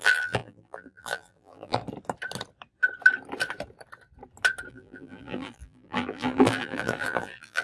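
Lumps of charcoal tipped from a plastic cup into a brick forge trough, clattering onto the bricks and a perforated steel pipe. There are many sharp clinks, several with a short bright ring, and they come thickest near the end as the rest of the cup pours out.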